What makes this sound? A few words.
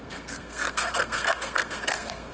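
briefcase latch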